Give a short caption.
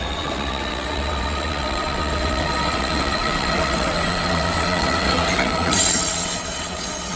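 Class 66 diesel-electric locomotive running light past at low speed.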